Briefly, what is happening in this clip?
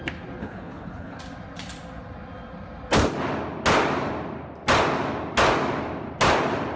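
Shot timer's start beep.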